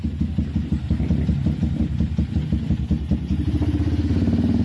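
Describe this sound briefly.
Motorstar Xplorer Z200 single-cylinder engine running just after an overhaul.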